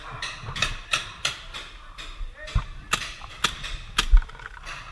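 Paintball markers firing, an irregular string of sharp pops about two a second, with one heavier thump a little past four seconds in.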